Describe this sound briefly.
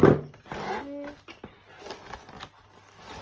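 Parcel packaging being handled and opened by hand.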